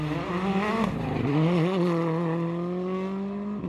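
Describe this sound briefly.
Rally cars driven flat out one after another: a Hyundai i20 rally car, an old Volvo 240 and a Škoda Fabia rally car, engines revving hard and rising and falling through gear changes.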